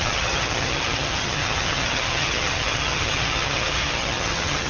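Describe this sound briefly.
Seed conveyor running steadily, with yellow peas pouring through its flexible spout into an air cart's seed tank, over the steady low hum of an engine running.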